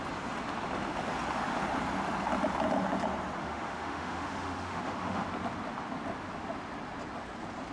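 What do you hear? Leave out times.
Street traffic.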